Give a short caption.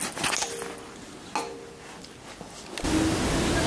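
Needle-nose pliers working the metal contacts out of an electric thermostat's plug socket: small ticks and scrapes.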